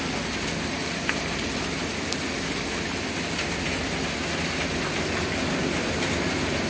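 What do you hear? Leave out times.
Rain falling on the sea over the steady hum of a ship's engine running.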